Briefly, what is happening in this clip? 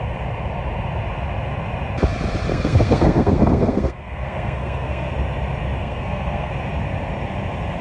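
British Airways Boeing 747-400's four Rolls-Royce RB211 turbofans running at low taxi thrust, a steady jet whine and rumble as the aircraft taxis and turns.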